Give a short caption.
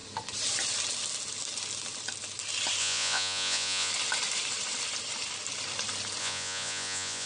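Food sizzling in hot oil in a wok, stir-fried with a metal spatula that scrapes and clicks against the pan.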